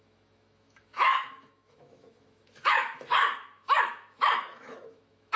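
A puppy barking: one sharp bark about a second in, then five more in quick succession.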